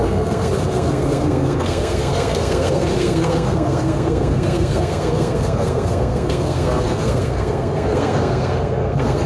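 Wet, soapy fabric being scrubbed and squeezed by hand in a sink, with soft swishes and squelches, over a steady low hum.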